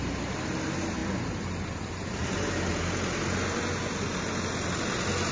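Farm tractor engines running steadily in the field, a continuous low drone with an even hiss over it and no sharp changes.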